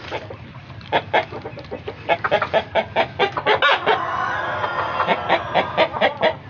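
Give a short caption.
Penned chickens clucking in quick irregular runs.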